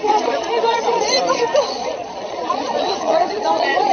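Chatter of a large crowd of students, many voices talking over one another at once.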